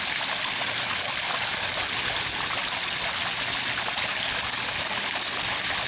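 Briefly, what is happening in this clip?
Water from the BeachGroomer Carousel's fountain spraying up and falling back onto the lake, a steady, even splashing hiss.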